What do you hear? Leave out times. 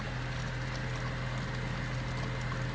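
Volute sludge screw press dewatering unit running.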